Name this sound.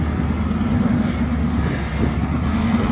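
truck engine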